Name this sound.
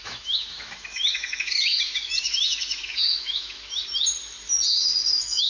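birdsong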